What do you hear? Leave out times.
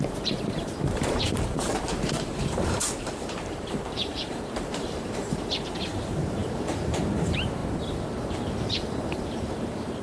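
Footsteps knocking on wooden boards, irregular and uneven.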